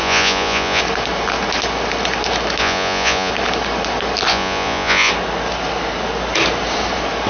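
Small hard parts handled on a work table: faint scattered clicks and rustling, with louder clicks about five and six and a half seconds in, over a low steady hum.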